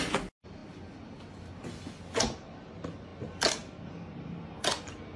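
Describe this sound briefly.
Thick white slime squeezed and kneaded by hand, giving a dense run of squishy crackles and pops.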